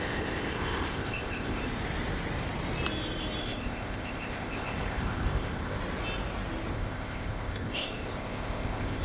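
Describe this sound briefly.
Ride on a two-wheeler through city traffic: a steady engine and road rumble, with vehicle horns honking briefly several times.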